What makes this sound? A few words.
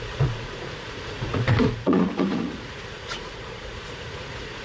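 car hood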